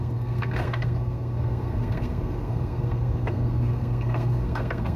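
A few sharp clicks and small scrapes from a flat-blade screwdriver prying at the plastic connectors of a car's fuel pump module, over a steady low hum.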